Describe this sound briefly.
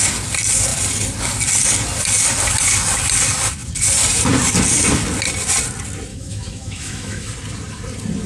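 Hands rubbing grey dirt through a round sieve held over a tub of water, the grains showering onto the water's surface with a dense, fine crackle and hiss that swells louder a few times.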